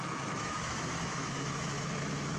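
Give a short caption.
Heavy diesel engines running.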